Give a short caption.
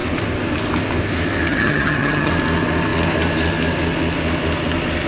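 N-scale model diesel locomotive running around a model railway layout with a train of coaches: a steady motor hum with light clicks from the wheels on the track.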